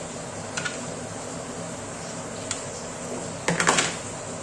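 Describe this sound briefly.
Stainless steel kitchenware clinking against the counter as it is handled, over a steady hiss. There are a few light clinks.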